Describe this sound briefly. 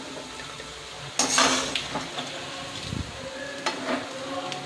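A slotted metal spoon scraping and clinking against a metal kadai as fried peanuts are scooped out, several separate strokes spread through, over a faint sizzle of hot ghee.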